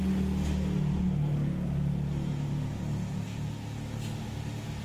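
A steady low mechanical hum, a little louder in the first couple of seconds.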